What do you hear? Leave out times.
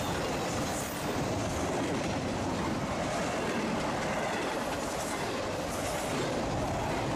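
Double-stack intermodal freight cars rolling past at speed: a steady, loud rush of steel wheels on rail.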